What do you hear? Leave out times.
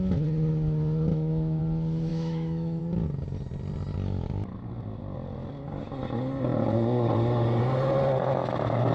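Renault Clio Rally3 rally car's engine revving hard on a gravel stage, its pitch rising and falling and stepping with gear changes, with gravel scraping and clattering under the tyres.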